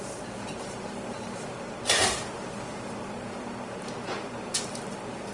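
A stainless steel mixing bowl and plastic spatula handled while batter is tipped into a metal loaf pan: one short knock about one and a half seconds in, then a fainter knock and a light click, over a steady low background hum.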